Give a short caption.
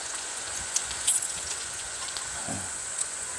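Egg-coated gimbap slices frying in oil on a griddle: a steady sizzle with scattered small crackling pops.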